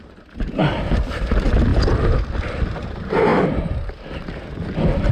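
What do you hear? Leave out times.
Mountain bike descending a rough forest singletrack at speed: tyres rolling over dirt, rocks and roots, with the bike rattling and clattering on many small impacts.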